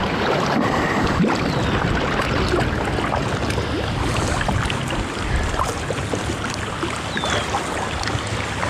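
Double-bladed kayak paddle dipping and splashing, with water rushing and lapping along a folding kayak's hull on choppy river water. Two sharper splashes come about a second and a second in.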